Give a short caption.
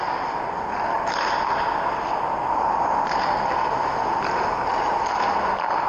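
Ice rink ambience.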